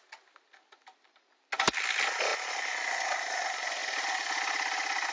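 Small four-stroke single-cylinder dirt bike engine, a Honda XR80, catching suddenly about one and a half seconds in and running steadily with a fast pulsing note. It stops abruptly near the end. Light clicks and rustles come before it starts.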